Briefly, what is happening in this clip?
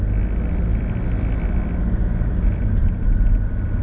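A car driving on the road: steady low rumble of road and engine noise, with a few sharp clicks.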